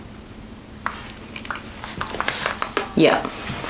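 Small wet clicks and smacks of lips being worked with lip gloss. They start about a second in and come faster and louder toward the end.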